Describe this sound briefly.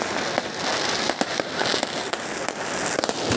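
Fireworks going off close by: a steady run of bangs and crackling.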